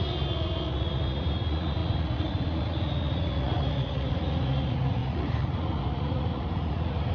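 Motor vehicle engine running, a steady low rumble with a hum that slowly falls in pitch.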